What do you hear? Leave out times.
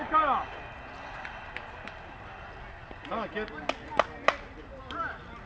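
Voices of softball players talking and calling out across the field over steady outdoor ambience, with several sharp knocks.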